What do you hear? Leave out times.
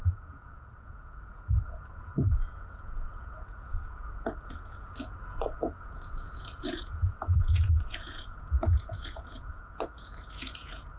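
Pomegranate seeds being crushed by hand inside a clay jug: an irregular run of wet crunches, squishes and small sharp clicks as the arils burst.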